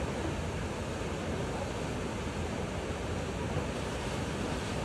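Rushing whitewater of a river's standing surf wave, a steady, unbroken noise.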